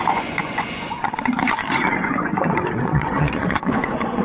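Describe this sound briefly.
Scuba diver breathing through a regulator, heard underwater through a camera housing.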